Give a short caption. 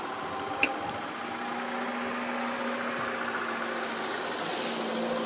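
A vehicle passes on the road.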